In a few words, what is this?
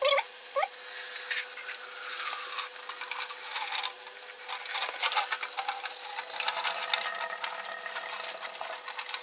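water tap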